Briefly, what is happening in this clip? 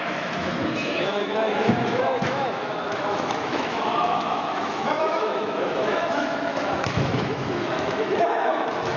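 Indoor football kicked and bouncing on a sports-hall floor, giving thuds at irregular intervals amid voices calling out.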